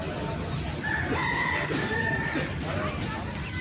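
A rooster crowing: one long crow starting about a second in, over steady outdoor background noise.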